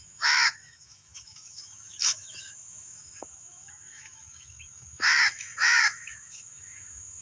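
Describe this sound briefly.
Alexandrine parakeet giving short, harsh squawks.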